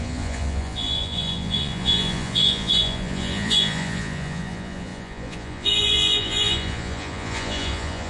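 Vehicle horns tooting over a steady low rumble of passing traffic: several short toots in the first half and a louder one held for about a second near the middle.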